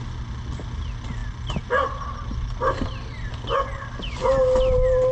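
An animal calling: two short yelps about one and a half and three and a half seconds in, then a long, slightly falling whine near the end.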